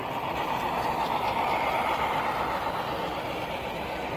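HO scale model train running close by on a layout: Union Pacific diesel locomotives pulling refrigerator cars over the track, a steady running noise that swells a little as the locomotives pass.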